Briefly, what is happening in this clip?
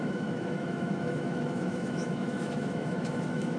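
Boeing 737-700's CFM56 turbofan engines running at low taxi power, heard inside the cabin: a steady rumble under a steady high whine, with a few faint light clicks.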